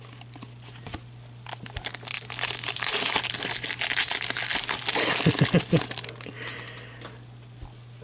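A shiny trading-card pack wrapper being torn open and crinkled by hand, a dense crackling that starts about one and a half seconds in and stops about seven seconds in.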